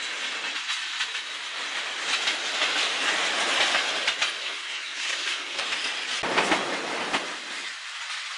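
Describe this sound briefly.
Freight train cars rolling past at close range: steel wheels running on the rails with a steady hiss and clicks of wheels passing over rail joints, the noise swelling and easing as the cars go by.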